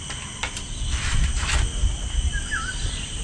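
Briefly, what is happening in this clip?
Steady, high-pitched insect chorus holding several pitches at once.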